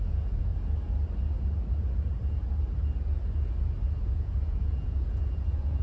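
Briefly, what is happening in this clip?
Steady loud low rumble of a car ferry under way as it leaves its berth, heard from the open deck: the ship's engines and its propeller wash churning the water along the hull.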